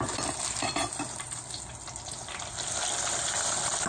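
Hot oil sizzling in a stainless saucepan as the next breaded rice ball (arancino) goes in to deep-fry; the sizzle swells about three seconds in. A few light clicks of a metal slotted spoon against the pot come early on and near the end.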